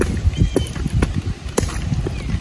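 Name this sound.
high heels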